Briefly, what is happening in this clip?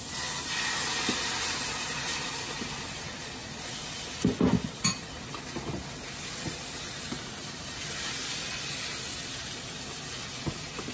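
Bánh xèo rice-flour batter sizzling in hot oiled frying pans.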